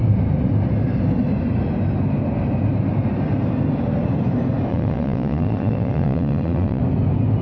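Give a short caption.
Double-stack intermodal container train rolling steadily past at close range: a continuous rumble and rattle of steel wheels on the rails and of the passing cars.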